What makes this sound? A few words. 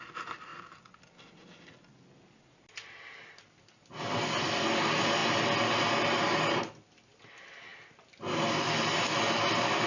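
fire blowing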